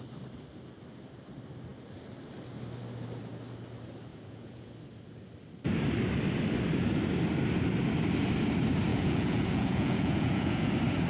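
Soft wind and sea noise with a faint low hum, then about five and a half seconds in it jumps suddenly to loud wind buffeting the microphone over surf breaking on the beach.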